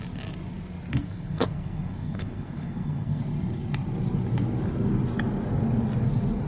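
Light, scattered clicks and rustles of hands throwing half hitches with a brass half-hitch tool on a fly held in the tying vise. A faint low hum runs underneath and grows slightly louder partway through.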